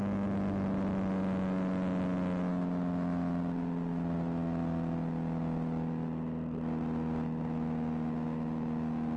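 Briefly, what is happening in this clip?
Aerobatic biplane's piston engine and propeller running at high power, a loud steady drone whose pitch sags slowly through the manoeuvres.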